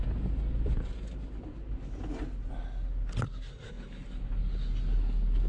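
Low, steady rumble of a truck's idling engine heard from inside the cab, with rustling and knocking of things being handled and one sharp knock about three seconds in.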